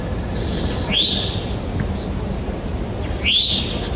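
A bird calling: a short, rising, arching note repeated three times about two seconds apart, with a few fainter high chirps between.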